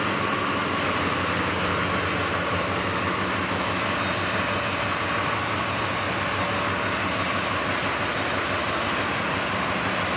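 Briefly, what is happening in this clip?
Loud, steady drone of running marine diesel engines in a ship's engine room, including a multi-cylinder Yanmar diesel passed up close, with a rapid even firing beat under a dense mechanical roar.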